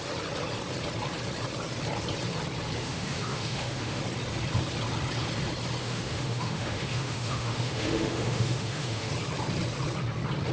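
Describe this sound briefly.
Kitchen spray faucet running a steady stream of tap water onto a red sea bream fillet and into a plastic tub while it is rinsed, with a few sharp knocks.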